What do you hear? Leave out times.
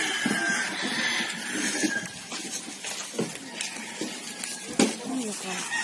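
Voices of a group of people talking.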